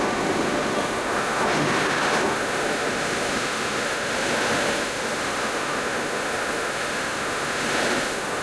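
Steady rush of wind over the microphone of a skydiver flying under an open parachute canopy, with a brief louder swell about two seconds in.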